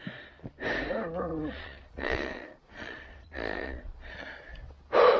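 A man breathing hard and fast, loud rasping breaths in and out about every half second to two-thirds of a second, as when panting while climbing a slope on foot.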